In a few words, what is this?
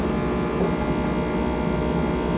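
toilet macerator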